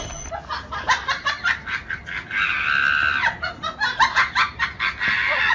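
Person laughing off camera in short, quick, high-pitched bursts, with a longer squeal about two seconds in.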